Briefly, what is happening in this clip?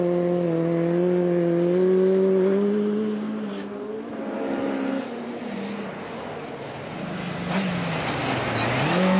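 Rally cars driven hard on a snowy stage, one after another: engines revving high, their pitch climbing and falling again and again as the drivers shift gears and lift off.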